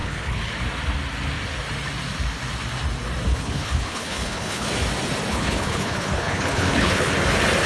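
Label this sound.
4x4 vehicle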